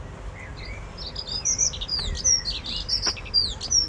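Songbirds singing: a fast, busy run of high chirps and whistles starting about a second in, over a steady low rumble.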